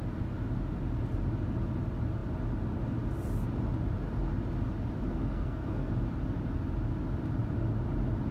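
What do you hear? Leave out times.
Car driving steadily on a highway, heard from inside the car: a constant low rumble of tyre and engine noise.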